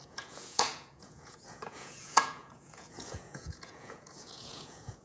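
A tripod being handled and set up: two sharp knocks, about a second in and about two and a half seconds in, with softer knocks and rubbing noise between.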